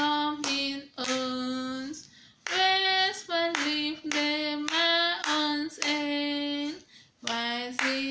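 A woman's solo voice singing a Dutch hymn a cappella: held notes moving up and down in small steps, with short breaths between phrases.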